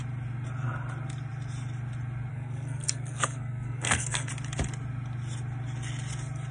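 Hockey trading cards being handled and shuffled: about half a dozen short scrapes and clicks, scattered over a steady low hum.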